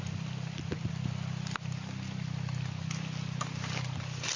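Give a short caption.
Footsteps and rustling leaves as someone pushes through dense undergrowth.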